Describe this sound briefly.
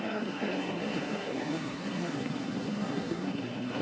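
Steady vehicle and road noise while travelling through a concrete road underpass, with a few brief high-pitched tones here and there.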